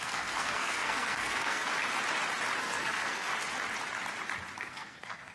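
A large seated audience applauding: the clapping starts at once, holds steady, and dies away over the last second or two.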